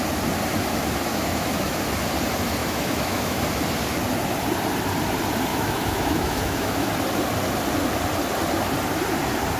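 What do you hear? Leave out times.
Mountain stream rushing and splashing over granite boulders and small cascades: a steady, even rush of water that shifts slightly in tone a few times.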